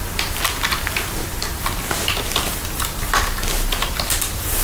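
Typing on a computer keyboard: irregular, scattered keystroke clicks over a steady low hum.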